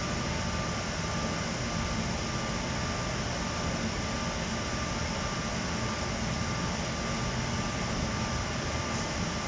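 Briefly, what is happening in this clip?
Ferry engine-room machinery running.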